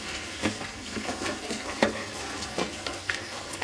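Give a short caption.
Footsteps on a gritty stone floor in a small rock-cut chamber, a run of irregular scuffs and clicks.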